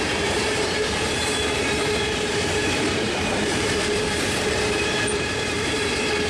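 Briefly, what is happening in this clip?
Loaded covered hopper cars of a freight train rolling past at close range: a steady, loud rumble of wheels on rail, with a steady squealing tone running over it.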